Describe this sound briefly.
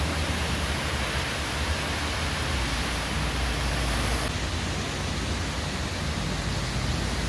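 Heavy rain and flood water streaming through streets, a loud steady rushing hiss.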